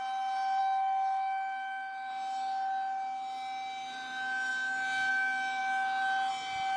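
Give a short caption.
Federal Signal 2001-SRNB rotating electromechanical outdoor warning siren sounding a steady single-pitch tone, the Full Alert signal.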